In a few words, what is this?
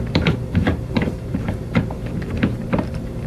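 pen parts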